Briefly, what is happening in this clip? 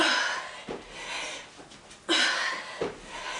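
A woman breathing hard during burpees.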